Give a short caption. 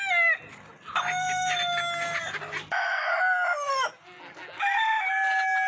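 Several roosters crowing over and over, one crow after another and sometimes overlapping, with short breaks between.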